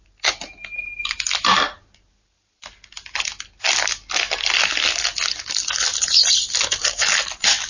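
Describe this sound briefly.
Plastic candy wrappers crinkling and tearing as they are opened by hand, in loud bursts of rustling broken by short pauses, with scissors snipping through a wrapper.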